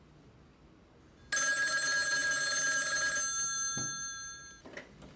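Desk telephone's bell ringing once: a fast metallic trill of about two seconds, starting about one and a half seconds in, whose tones fade away over the following second.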